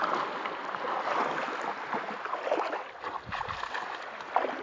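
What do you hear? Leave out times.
Feet wading through shallow seawater.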